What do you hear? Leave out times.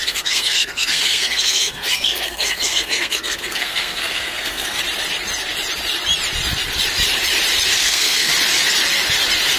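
A large flock of gulls calling all at once.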